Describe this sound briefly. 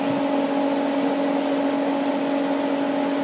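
A steady, unchanging low hum with a faint hiss behind it.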